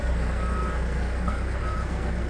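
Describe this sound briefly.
Manitou MT1337 telehandler's diesel engine running.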